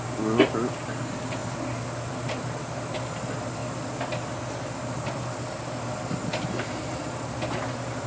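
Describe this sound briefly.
Steady running noise of a pilot boat's engines heard inside the wheelhouse: an even low hum under a haze of noise.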